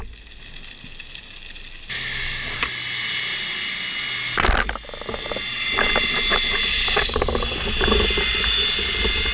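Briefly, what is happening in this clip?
Underwater ambience picked up by an action camera in a waterproof housing.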